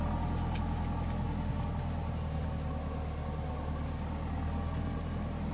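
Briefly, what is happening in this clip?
John Deere farm tractor's diesel engine running steadily under load as it pulls a loaded trailer at low speed.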